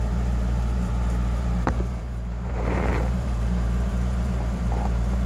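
Steady low electrical or mechanical hum. About one and a half seconds in there is a single sharp click, and a moment later a short rustle.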